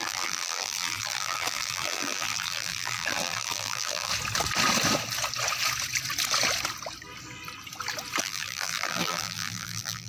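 Water splashing and slopping as a mass of netted fish thrashes in shallow water and is scooped out by hand, with many short splashes one on top of another. It eases off about seven seconds in, then picks up again near the end.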